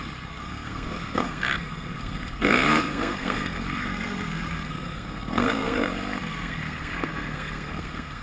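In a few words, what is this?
dirt bike engine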